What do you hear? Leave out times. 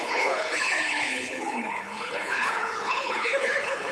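Several young children chattering and calling out over one another, an unbroken babble of small voices.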